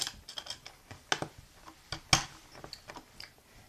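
Plastic Lego bricks clicking as they are handled and pressed together: a scatter of short sharp clicks, the loudest a little past two seconds in.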